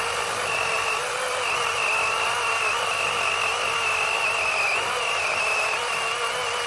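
DeWalt 20V XR brushless battery chainsaw running at full speed as its chain cuts through a log, a steady high motor whine whose pitch wavers slightly.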